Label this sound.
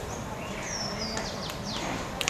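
bird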